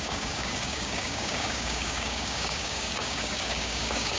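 Rain falling at the start of a thunderstorm: a steady hiss with scattered drops ticking on nearby surfaces, over a low steady rumble.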